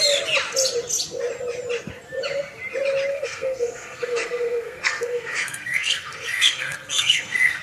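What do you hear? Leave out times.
Many songbirds twittering and chirping, with dense, overlapping high calls throughout.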